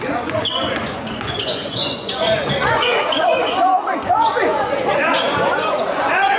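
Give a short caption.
Indoor basketball game: players calling out, a ball bouncing on the hardwood and sneakers squeaking as they run.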